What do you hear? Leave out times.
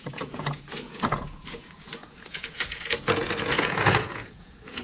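Steel link chain of a fold-down table rattling and clinking as it is handled and hooked, in irregular bursts of sharp clinks.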